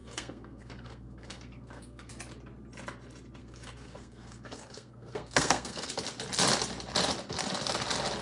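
Plastic packaging being handled: light clicks and taps at first, then from about five and a half seconds in, loud crinkling of a clear plastic bag as a wrapped castor oil pack is pulled out and lifted.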